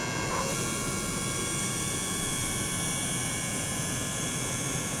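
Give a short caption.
Small gear pump's electric motor running steadily, a hum with several fixed whining tones as it circulates water through the tubing.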